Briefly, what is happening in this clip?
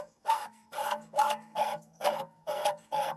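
A lathe cutting tool scrapes a firing-ring groove into a cast-iron Mack E9 V8 exhaust manifold as the chuck is worked round by hand.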